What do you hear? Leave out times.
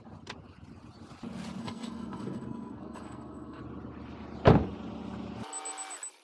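Getting out of a parked Suzuki car: scattered clicks and handling noises.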